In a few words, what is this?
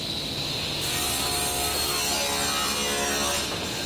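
table saw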